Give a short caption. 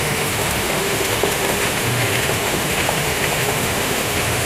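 Light rain pattering outside a window, faint and steady, with scattered small drips.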